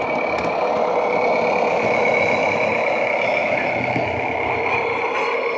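Heljan railbus model's LokSound 5 sound decoder playing a diesel railbus engine running, through the small speaker fitted in the model. It grows louder about two seconds in and eases off again toward the end.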